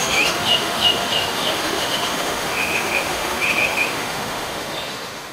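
Outdoor woodland ambience: a steady soft hiss with birds chirping, a quick run of short chirps at first and a few fainter ones later, fading out at the end.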